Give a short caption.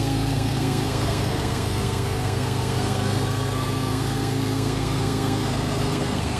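Tractor-powered wheat thresher running under load as straw is fed in, with the FIAT 640 tractor's diesel engine driving it. The sound is a steady, loud drone with an even hiss over it.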